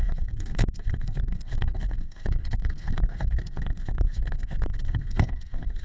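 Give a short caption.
Running footsteps through brush and leaves, heard as rapid, irregular loud thumps and rustling as gear jostles against a body-worn action camera.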